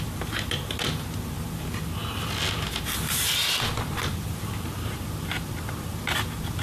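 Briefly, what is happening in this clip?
Plastic snap clips of a Lenovo ThinkPad T470's bottom case popping loose as a pry tool works along the seam with the palm rest: scattered sharp clicks and snaps, irregularly spaced, with a few short scraping sounds of the tool in the seam.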